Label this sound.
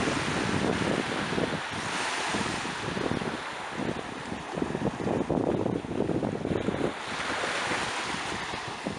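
ocean waves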